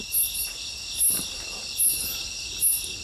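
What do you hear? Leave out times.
Night chorus of crickets and other insects: a steady high trill.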